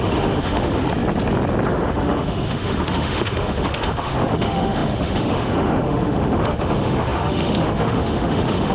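Wind rushing over the microphone of a mountain bike descending a dry dirt trail, with steady tyre rumble over leaves and earth and frequent small knocks and rattles from the bike over bumps.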